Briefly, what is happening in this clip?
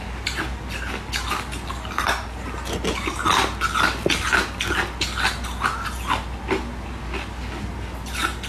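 Close-up biting and chewing of hard frozen sweet ice: a quick, irregular run of sharp crunches and cracks as the pieces break between the teeth.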